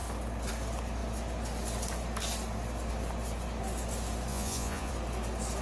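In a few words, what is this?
paper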